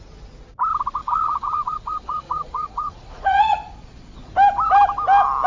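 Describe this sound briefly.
Zebra doves (Bangkok perkutut) cooing: repeated phrases of short staccato coos, a lower and a higher series often sounding over each other.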